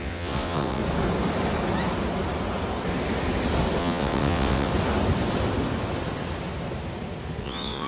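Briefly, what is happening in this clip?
Ocean surf breaking on a sandy beach, the wash rising and falling as each wave comes in.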